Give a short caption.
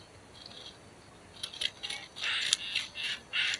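Short, harsh, rasping calls from a greater coucal nest, in quick strings with sharp clicks among them.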